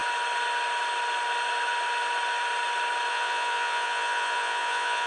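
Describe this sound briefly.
Wood lathe running, spinning a bottle stopper on a mandrel while it is polished with abrasive paste on a paper towel.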